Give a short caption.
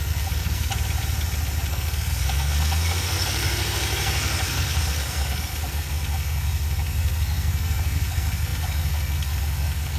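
A 2007 Chevy Silverado's 4.8 L Vortec V8 idling, heard close up in the open engine bay.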